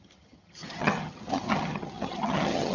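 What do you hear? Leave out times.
A horse's muzzle right up against a phone's microphone: close-up breathing and snuffling, with the lips and whiskers rubbing and scraping on the phone.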